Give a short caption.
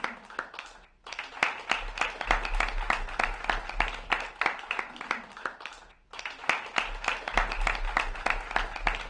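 Light applause from a small theatre audience.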